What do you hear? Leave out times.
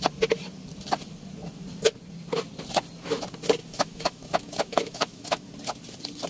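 Kitchen knife cutting vegetables on a cutting board.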